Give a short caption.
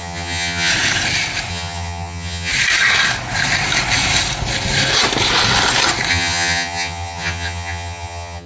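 Foil sticker packets crinkling and crackling as they are handled and gathered into a stack, with several sharp crackles.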